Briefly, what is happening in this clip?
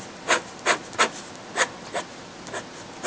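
Steel nib of an Amazon Basics fountain pen scratching across Strathmore 400 sketch paper in quick hatching strokes. The strokes come in short runs of rapid scratches with brief pauses between them.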